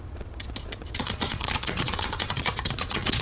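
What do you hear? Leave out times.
Typing on a computer keyboard in two runs of quick keystrokes.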